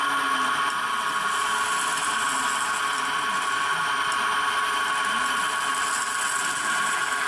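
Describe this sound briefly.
CNC milling machine's replacement spindle motor running steadily at about 1250 rpm with a steady whine.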